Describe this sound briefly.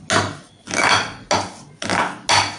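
Mashed potato being mixed in a glass bowl: irregular scraping and knocking strokes of a steel spoon against the glass.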